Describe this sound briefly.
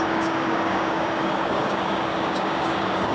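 Road noise inside a moving vehicle: a steady rushing with a low, even hum underneath.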